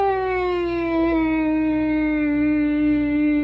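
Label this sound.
child voice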